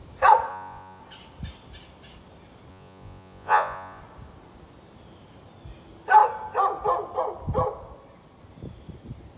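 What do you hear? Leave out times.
Dog barking in short spells with quiet gaps between.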